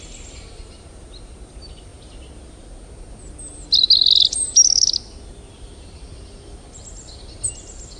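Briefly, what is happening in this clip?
Birdsong.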